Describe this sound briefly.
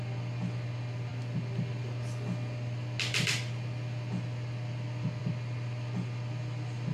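A steady low hum.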